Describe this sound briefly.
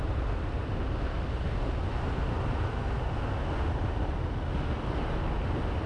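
Steady low rumble of a car driving along the road: engine, tyre and wind noise from the moving car.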